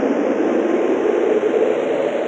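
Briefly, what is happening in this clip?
Strong wind blowing steadily through a forest in a snowstorm: a dense, even rushing noise that swells and eases only slightly.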